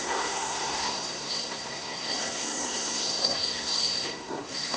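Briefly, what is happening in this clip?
Train wheels squealing against the rails over the train's rolling noise.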